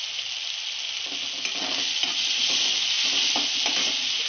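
Chopped onion and tomato sizzling in hot oil in a kadhai. From about a second in until near the end, a steel spoon stirs and scrapes through them, with a few light clicks against the pan.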